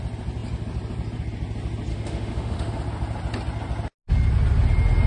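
Heavy dump truck's diesel engine running with a steady low rumble. The sound drops out for a moment a little past three and a half seconds in and comes back louder and deeper.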